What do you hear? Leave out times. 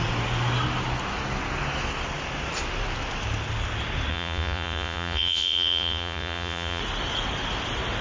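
Continuous city road traffic: vehicle engines running and passing, with a couple of brief horn sounds.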